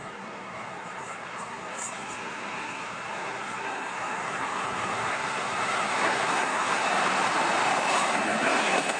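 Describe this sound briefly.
CSR Qingdao Sifang electric multiple-unit train approaching and passing close by.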